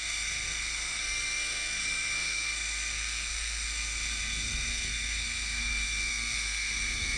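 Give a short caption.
R/C helicopter's motor and rotor drive running steadily with a high whine, picked up by the camera mounted on the helicopter.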